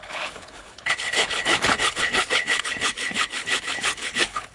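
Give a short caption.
Agawa Canyon Boreal 21 folding bow saw cutting wood by hand in quick, even strokes.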